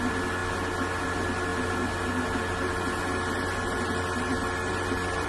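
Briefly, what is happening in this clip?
Steady background hum with several constant tones.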